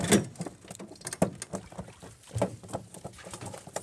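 Irregular light knocks and taps, about a dozen, the loudest just after the start, from handling gear and moving about on a small aluminium fishing boat.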